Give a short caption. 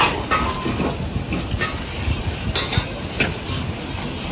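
A long-handled metal ladle scraping and clinking against a carbon-steel wok as eggs are stirred, with about eight separate clinks, over a steady low rumble from the wok burner.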